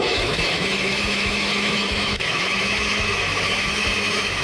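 Countertop blender grinding raw parboiled rice with water, starting abruptly a moment in and running steadily with a low hum under the grinding whirr.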